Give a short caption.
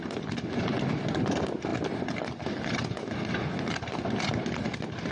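Fireworks display.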